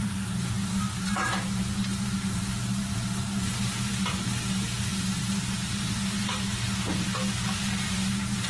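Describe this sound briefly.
Meat and vegetables sizzling steadily on a teppanyaki flat-top griddle over a low steady hum.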